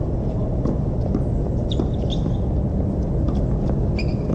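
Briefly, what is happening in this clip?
A singles rally on a hard tennis court: scattered sharp racket-on-ball hits and brief shoe squeaks, over a loud, steady low rumble.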